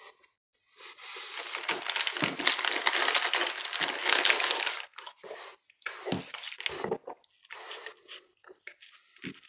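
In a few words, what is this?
food packaging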